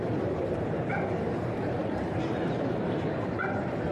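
A small dog yips twice, short high barks about a second in and again near the end, over the steady hubbub of a crowded hall.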